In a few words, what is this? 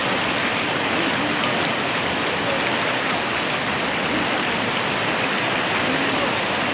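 stream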